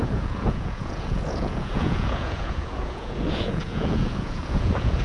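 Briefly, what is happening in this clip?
Wind buffeting the camera microphone while skiing downhill, mixed with the hiss and scrape of skis sliding over packed snow.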